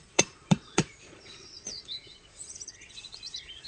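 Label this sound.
hatchet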